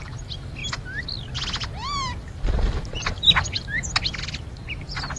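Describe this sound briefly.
Male hooded orioles singing and calling in clusters of short, quick whistled and chattering notes. Light splashing water from the birdbath fountain and the bathing birds runs underneath.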